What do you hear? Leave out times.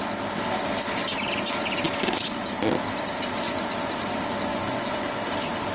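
Hummingbird giving short, high, squeaky chip calls in four clusters, over a steady background hum.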